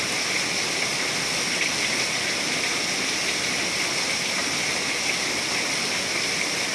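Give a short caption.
Heavy thunderstorm rain pouring down steadily.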